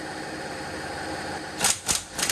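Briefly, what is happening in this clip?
Impact wrench hammering on the rear axle hub nut in a run of about a dozen quick bursts.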